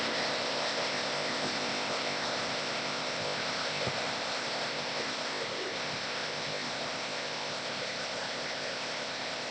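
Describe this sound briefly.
Waterfall in heavy flow, water pouring over rocks in a steady, unbroken rush.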